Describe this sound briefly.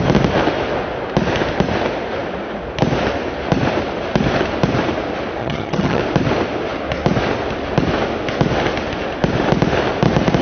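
Fireworks display.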